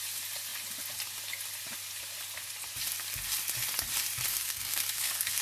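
Chopped onion sizzling and crackling in hot oil in a pan, frying to brown for a samosa filling. From about halfway through, a spoon stirs the onion, knocking now and then against the pan.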